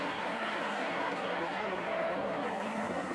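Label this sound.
jet aircraft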